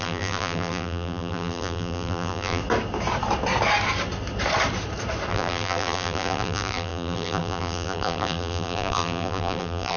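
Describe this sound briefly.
Hands handling packaging and small plastic items: irregular light clicks, taps and rustles.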